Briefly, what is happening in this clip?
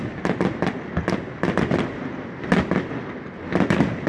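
Aerial fireworks bursting: many sharp bangs at irregular intervals, some in quick clusters, over a continuous rumble.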